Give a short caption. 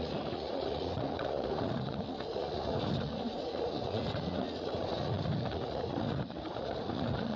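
Plarail battery-powered toy train carrying a camera, running along plastic track: a steady whirring rattle of motor and wheels on the plastic rails.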